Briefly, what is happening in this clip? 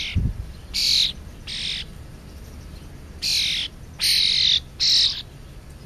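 Sparrows chirping over and over.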